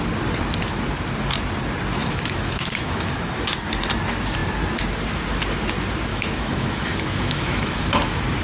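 Scattered sharp clicks and light metal clinks, about a dozen spread over several seconds, the loudest a quick cluster about two and a half seconds in, from the parts of a stainless-steel manual coffee grinder being handled and fitted together.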